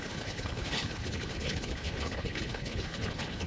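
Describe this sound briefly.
Strong, gusty mountain wind against a tent.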